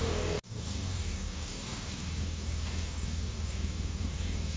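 Motorcycle engine running at low revs, a steady deep rumble, with a brief cut-out in the sound about half a second in.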